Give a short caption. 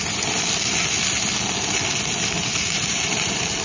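Baby octopus sizzling and crackling on a hot gas grill over open flare-up flames, a steady frying hiss with scattered sharp little clicks.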